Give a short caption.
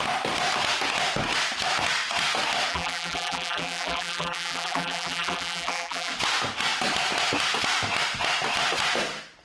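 Nerf Demolisher rocket launcher being loaded, primed and fired over and over: a dense, unbroken run of plastic clacks and sharp knocks from foam rockets shoved into the barrel, shots and hits.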